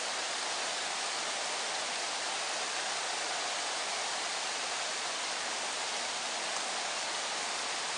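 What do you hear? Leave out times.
A steady, even rushing hiss, like running water, with no distinct sounds on top of it.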